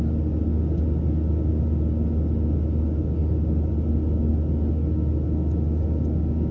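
Boeing 737-800's CFM56-7B turbofan engines heard inside the cabin from a window seat over the wing during the climb: a steady low rumble with faint steady tones above it.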